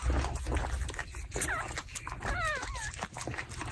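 Newborn puppies giving a couple of short, high squeaks that rise and fall, over soft wet licking and smacking clicks from the mother cocker spaniel licking and eating the birth sac off a newborn.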